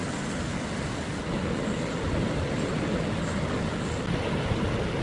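Steady low-pitched background noise with no distinct events.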